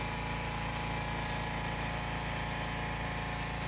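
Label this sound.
pressure washer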